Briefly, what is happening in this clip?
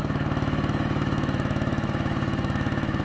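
Single-cylinder diesel engine of a two-wheel walking tractor running steadily under load as it drags a trailer of rice sacks through deep, sticky mud.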